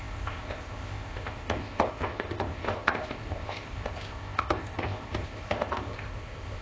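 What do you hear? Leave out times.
Metal spoon scraping and tapping against a plastic measuring cup and mixing bowl, a scatter of short clicks and scrapes, over a steady low hum.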